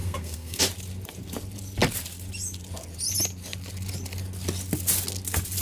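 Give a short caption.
Dry spice rub pattering onto a raw chicken and the plastic under it as it is shaken from a packet, with scattered ticks and the packet rustling, over a low steady hum.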